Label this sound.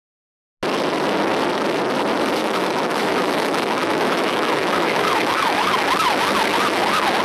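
motorcycle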